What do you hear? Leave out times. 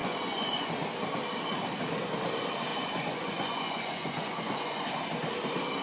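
Long freight train of bogie hopper wagons rolling past at close range: a steady rumble and clatter of steel wheels on the rails.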